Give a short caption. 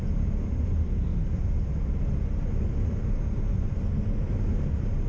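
MAN 18.350 Modulo bus driving on the highway, heard from inside the passenger cabin: a steady low engine drone with road and tyre rumble.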